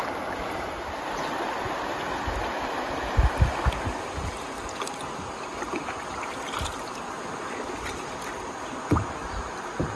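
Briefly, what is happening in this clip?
Rippling river water around a paddled kayak.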